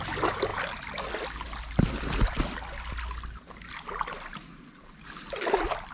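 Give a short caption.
Water sloshing at the shoreline, with small knocks and rustles from handling a small, deep-hooked fish as it is unhooked and let back into the water.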